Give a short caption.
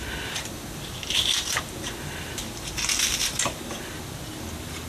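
Kitchen sounds of food being prepared: scattered short clicks, clinks and scrapes of utensils and dishes.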